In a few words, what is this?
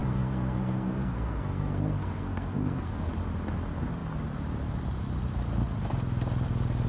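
motorcycle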